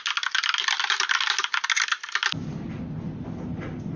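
Fast typing on a keyboard with round typewriter-style keycaps: a dense run of key clicks that stops abruptly about two and a half seconds in, leaving a low steady room hum.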